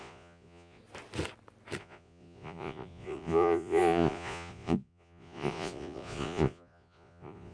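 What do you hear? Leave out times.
Rustling and scattered knocks from movement and phone handling. Faint voice sounds are heard.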